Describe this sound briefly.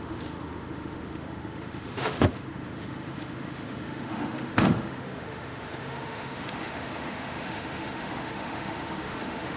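A 2010 Mercedes-Benz C200 CDi's four-cylinder diesel engine idling steadily, with a few sharp knocks and thumps from the car's boot and doors being handled.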